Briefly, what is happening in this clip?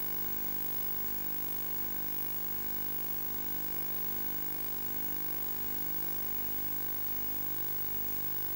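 Steady electrical hiss with a low buzz of fixed hum tones. It does not change as the plane takes off.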